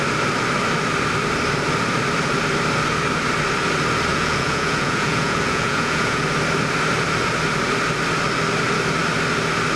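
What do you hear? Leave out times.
Van's RV-6's single piston engine and propeller in cruise flight, a steady even drone heard from inside the cockpit.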